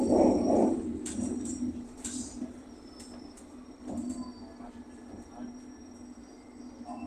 Soundscapes > Urban
Recording from inside the train arriving at Mansion House station on District Line. doors opening and standard announcement including the iconic "Mind the Gap", the name of the station, the line and the next station. Recorded on an A02 Samsung phone ; May 9, 2025 ; 10:14
Ambiant, announcement, Field-recording, London-underground